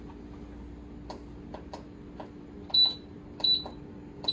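Control-panel buttons of an electric pressure cooker pressed to set a 40-minute cooking time. Soft clicks at first, then three short high beeps about three-quarters of a second apart near the end, over a steady low hum.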